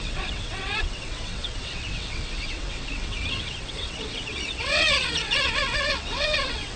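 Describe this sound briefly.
King penguin colony calling: many overlapping warbling trumpet calls that waver up and down in pitch.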